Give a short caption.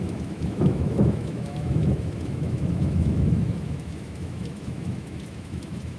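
Thunder rumbling after a bright lightning strike over steady rain.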